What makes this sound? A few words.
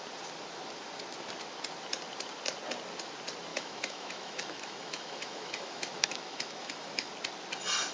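kitten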